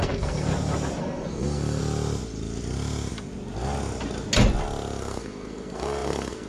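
Small single-cylinder minibike engine of the lawnmower kind, revving up and down repeatedly as it is ridden. A single sharp knock about four and a half seconds in as the pickup's camper-shell side window is pushed shut.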